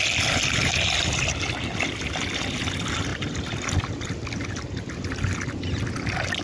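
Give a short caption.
Water pouring from a plastic bottle into a small plastic tub packed with stones, splashing and trickling.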